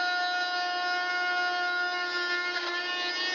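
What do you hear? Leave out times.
Corded handheld rotary tool with a cutting disc running at high speed, a steady high-pitched whine, cutting through a composite wing skin.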